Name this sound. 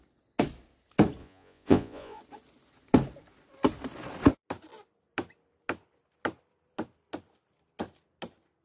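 knocking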